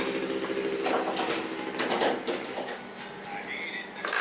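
Hand-handling of objects at a workbench while a knife is picked up: scattered clicks and knocks, loudest near the end, with a short high chirp a little before them.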